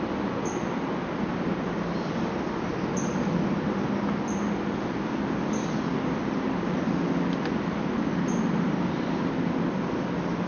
Soundscapes > Nature
A late afternoon thunderstorm recorded by my condo's deck. The audio starts off quiet with a few chirping birds, light drizzle, and thunder rumbles. Things begin to intensify at the #7:22 mark with some loud thunder. A "ground zero jump scare" thunder blast hits at the #10:07 mark. The rain starts at the #11:00 minute mark. At the #12:00 minute mark the rain intensifies and it gets very windy. Thunder is still heard but it's not as loud as that "jump scare" blast. My wind chimes can be heard at times but their sound is a bit muted from being waterlogged. The recording could have been longer but I had to stop. Wind driven rain was coming into the condo unit! Close the screen door and towel dry the affected carpet. This was recorded with my usual Zoom H6 Essential. Audio edited in AVS Audio editor.
field-recording, rain, rainstorm, thunder, thunderstorm, weather, wind